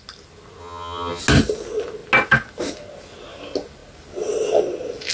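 Sipping water from a small metal cup, with a sharp clack about one and a half seconds in as the cup is set down on the table, two lighter knocks a second later, and faint mouth and breath sounds near the end.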